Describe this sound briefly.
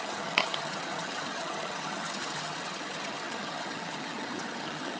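Corn kernels frying in butter in a skillet, sizzling steadily.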